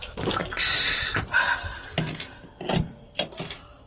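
Lions snarling and growling over a zebra they have pulled down, in short irregular bursts.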